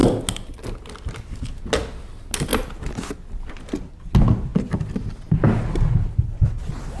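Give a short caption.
Handling of cables and a plastic hard equipment case: rustling and a series of sharp clicks and knocks as gear is packed in, with a few heavier thuds as the case lid is shut and the case is pushed along the bench.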